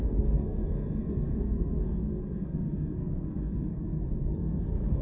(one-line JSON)
{"title": "Spittal of Glenshee, Blairgowrie, UK - discarded", "date": "2022-06-11 11:39:00", "description": "discarded fence wire by the Allt Ghlinn Thaitneich", "latitude": "56.82", "longitude": "-3.47", "altitude": "354", "timezone": "Europe/London"}